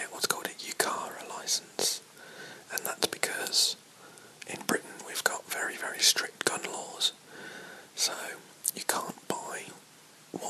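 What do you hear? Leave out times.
A man whispering, speech only.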